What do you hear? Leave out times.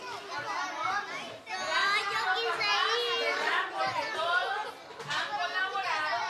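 Chatter of a group of young children talking and calling out over one another.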